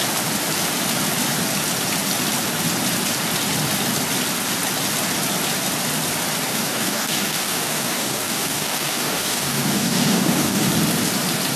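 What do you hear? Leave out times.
Thunderstorm: steady rain falling, with thunder rumbling in several low swells.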